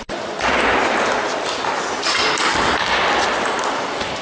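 Table tennis rally: the celluloid ball clicking sharply off the bats and the table again and again, starting about half a second in, over a steady noisy background from the hall.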